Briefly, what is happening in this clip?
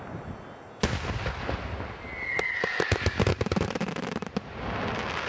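Aerial fireworks display.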